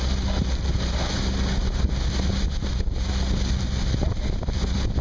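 Outboard motor of a following boat running steadily with a low hum, with wind buffeting the microphone and water rushing past.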